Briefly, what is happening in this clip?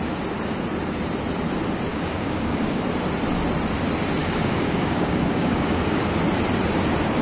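Sea surf breaking on a rocky shore.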